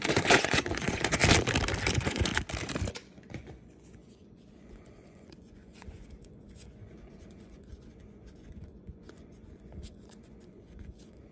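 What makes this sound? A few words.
card pack wrapper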